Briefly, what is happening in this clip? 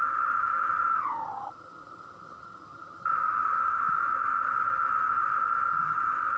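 Male 17-year periodical cicada (Magicicada) singing with its tymbals.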